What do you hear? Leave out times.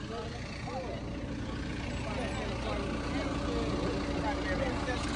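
A bus engine idling steadily, a low rumble with a steady hum, while people talk in the background.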